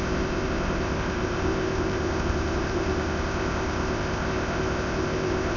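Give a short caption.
A portable engine-driven welder's engine running steadily.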